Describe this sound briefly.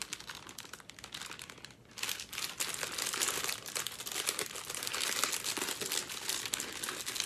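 Clear plastic snack bag crinkling and crackling as it is handled and opened.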